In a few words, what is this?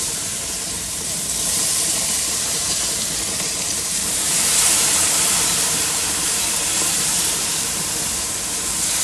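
sizzling chicken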